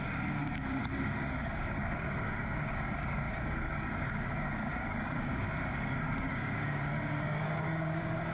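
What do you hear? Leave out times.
Dirt-track race car engine heard from inside the cockpit, running hard and loud.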